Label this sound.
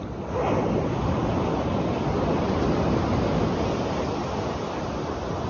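ocean waves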